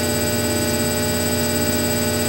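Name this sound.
mains hum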